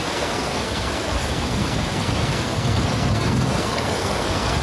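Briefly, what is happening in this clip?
Steady rain falling through a thunderstorm, with rolls of thunder.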